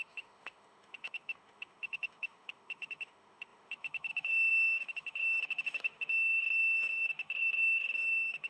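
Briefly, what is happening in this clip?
Handheld metal-detecting pinpointer probe beeping in a single high tone.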